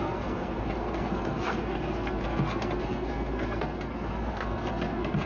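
Scattered light clicks and rustles of cardboard and plastic packaging being handled, over a steady rumbling background noise.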